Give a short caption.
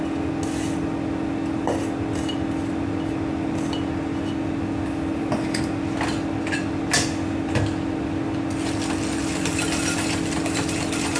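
A spatula stirring and scraping butter, sugar and beaten egg in a glass bowl, with scattered light clicks and taps of utensil and a stainless bowl against the glass.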